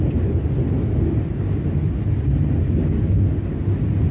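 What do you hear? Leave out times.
Thunder rumbling low and rolling through the whole stretch, with no sharp crack.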